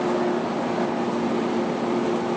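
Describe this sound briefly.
JR 115 series electric train's MT54 DC traction motors and gearing, heard from inside the motor car while running at a steady speed: a steady two-tone whine over rail and running noise.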